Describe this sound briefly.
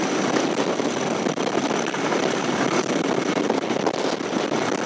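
Class 37 diesel locomotive D6700's English Electric V12 engine running steadily as it hauls a train, heard from the train close behind it together with the running noise of the moving train. A faint steady high whistle sits over the engine sound.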